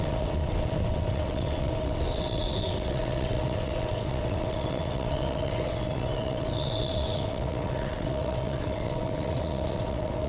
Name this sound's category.
Soundscapes > Urban